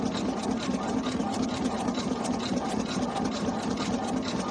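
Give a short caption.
Expanded metal mesh machine running steadily: its press strokes rapidly as it slits and stretches sheet metal into diamond mesh. The strokes make an even, fast clatter over a steady low hum.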